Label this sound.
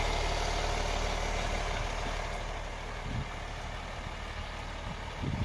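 truck engine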